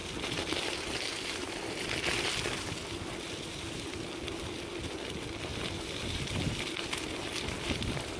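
Dog scooter's wheels rolling over a gravel-and-dirt track, a steady crackle of grit and small stones under the tyres with scattered small clicks.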